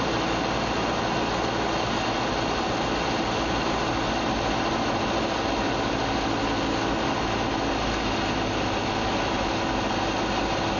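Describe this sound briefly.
Cessna 172's four-cylinder piston engine and propeller running steadily in cruise, heard from inside the cabin.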